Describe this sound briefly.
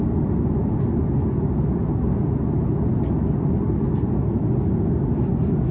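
Steady low roar inside the cabin of an Airbus A330 in flight: jet engine and airflow noise, even and unchanging throughout.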